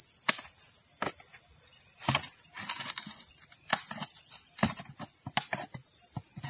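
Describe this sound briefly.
Irregular sharp knocks and cracks of a steel crowbar prying and tapping wooden formwork boards off a concrete column.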